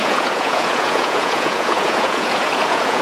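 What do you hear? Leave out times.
Stream water flowing steadily over rocks, an even rushing noise.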